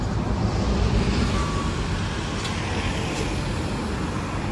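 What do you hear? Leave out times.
Road traffic noise.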